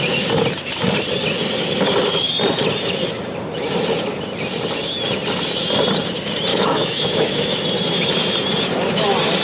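Electric motors and gearboxes of R/C monster trucks whining at full throttle as they race off the start, the high whine wavering up and down in pitch with the throttle.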